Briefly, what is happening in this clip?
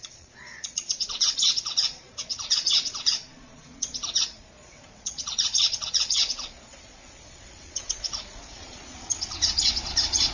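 Small caged finches chirping in quick runs of short, high notes, several runs in a row.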